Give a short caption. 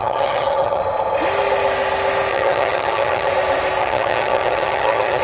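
Huina RC excavator's electric drive motors whining steadily as its boom and arm lower.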